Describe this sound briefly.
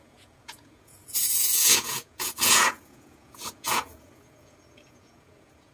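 Aerosol can of expanding foam sealant spraying through its straw nozzle in short bursts.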